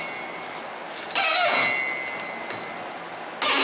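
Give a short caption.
Thin jute string being pulled taut and wound over a multi-break cylinder shell break by hand.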